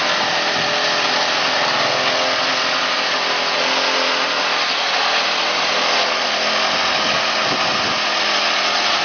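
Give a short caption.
Small petrol engine of a homemade motorized ride-on board running steadily, its pitch rising and falling as it carries the rider along.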